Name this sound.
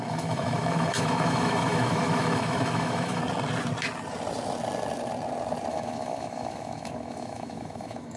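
pouring water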